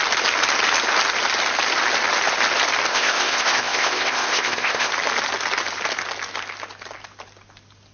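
Studio audience applauding, dying away over the last two seconds or so.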